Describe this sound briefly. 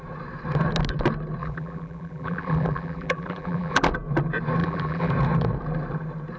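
Fat bike's wide front tyre rolling over snow, a steady drone broken by frequent sharp clicks and knocks as the bike jolts over the bumpy surface.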